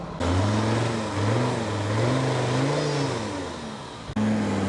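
Diesel engine of a Mercedes-Benz Unimog off-road truck revving up and down again and again as it churns through deep snow with its wheels spinning. The sound breaks off abruptly and starts again shortly before the end.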